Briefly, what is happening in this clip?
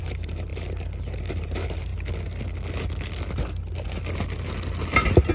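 Clear plastic packaging bag crinkling and rustling as a black brake caliper cover is worked out of it by hand.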